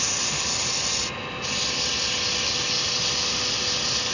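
320-grit sandpaper held against a wooden pen blank spinning on a lathe: a steady, soft sanding hiss that briefly drops out about one and a half seconds in.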